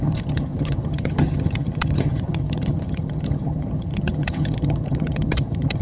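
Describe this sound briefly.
Wood fire burning: a steady low rush of flames with irregular sharp crackles and pops.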